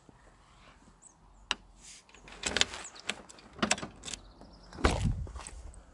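Car door and interior fittings being handled: a series of sharp clicks and knocks, then a heavy low thump about five seconds in, typical of the door being shut.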